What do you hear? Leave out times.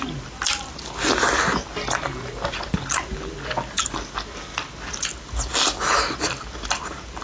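Close-miked chewing of hand-eaten rice with chicken curry and gravy, with irregular wet mouth clicks and smacks.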